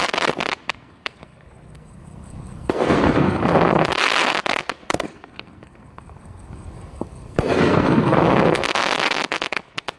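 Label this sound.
fireworks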